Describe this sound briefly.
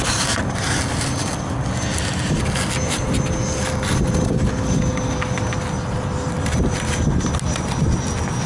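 Handling noise.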